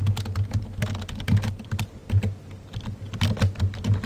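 Typing on a computer keyboard: a quick, irregular run of keystroke clicks, thinning out briefly a little past halfway.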